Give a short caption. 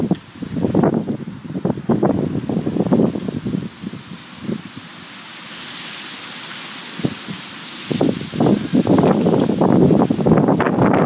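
Wind buffeting the microphone outdoors in irregular gusts.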